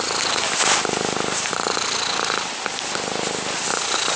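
Domestic cat purring close up while its chin and cheeks are rubbed; a soft, continuous purr that swells and eases about once a second.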